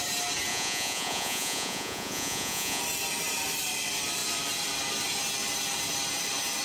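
Two-head gantry CNC drilling machine running: a steady mechanical whine made of several held tones, with a brief dip and a shift in pitch about one to two seconds in as the drill heads travel across the table.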